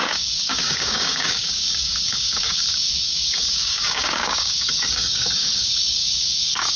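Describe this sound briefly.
A steady, high-pitched insect chorus, with scattered clinks and knocks from a metal ladle and cooking pot being handled.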